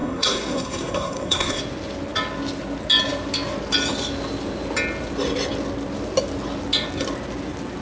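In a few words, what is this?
frying bacon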